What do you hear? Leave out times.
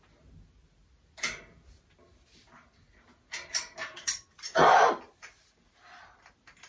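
Plastic caster wheels being handled and pushed into the tubular metal legs of an IKEA Råskog trolley: scattered clicks and knocks.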